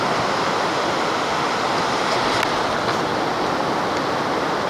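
Shallow river water rushing steadily over rocks, heard close to the surface, with a single sharp click about two and a half seconds in.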